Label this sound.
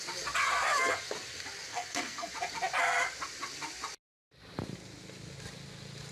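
chicken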